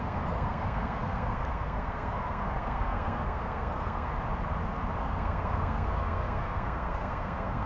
Wetlands area and elevated boardwalk, Heritage Park Trail, Smyrna, GA, USA - Wetland Boardwalk
An ambience recording made on the side of a boardwalk over some wetlands. It's winter, so wildlife activity is minimal. There were some squirrels rustling in the leaves, as well as some birds. It's a nice place, but there's a busy road off to the right side that produces lots of traffic sounds. EQ was done in post to reduce the traffic rumble.
[Tascam Dr-100mkiii w/ Primo Em-272 Omni mics]